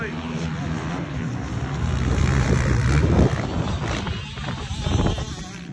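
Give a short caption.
Motocross dirt-bike engines revving up and down as riders accelerate along the track and over jumps, the pitch rising and falling.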